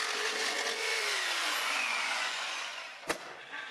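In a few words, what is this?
jigsaw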